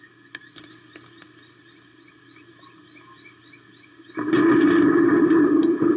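A faint series of short rising chirps, about three a second, from a small bird. About four seconds in, a sudden loud rush of storm wind and rain hits the nest-cam microphone.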